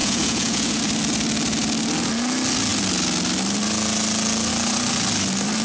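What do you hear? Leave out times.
Turbocharged air-cooled VW Type 1 flat-four drag engine (Geers build with roller cam and draw-through Holley carburettor) idling steadily and loudly.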